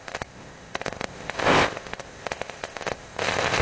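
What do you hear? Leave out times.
Crackling radio static on the FPV audio downlink: scattered clicks and several loud bursts of hiss that cut in and out.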